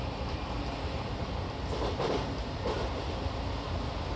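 Odakyu 5000 series commuter train running at speed, heard from inside the passenger car: a steady low rumble of the wheels on the rails, with a short louder burst a little over one and a half seconds in and a smaller one about a second later.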